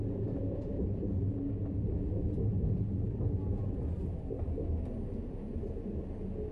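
Detroit People Mover train running along its elevated guideway, heard from on board: a steady low rumble of the car's steel wheels on the rails. It eases off a little near the end as the train comes alongside a station.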